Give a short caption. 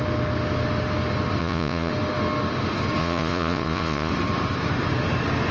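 Diesel locomotive's engine running steadily, a loud low drone that stays level throughout.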